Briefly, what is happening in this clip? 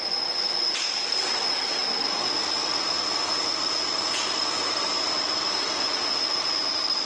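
YFML-720 hydraulic laminating machine running, its rollers turning with a steady mechanical whir and a high, constant whine.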